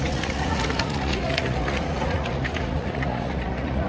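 Rain hissing steadily, with irregular light ticks of drops striking window glass.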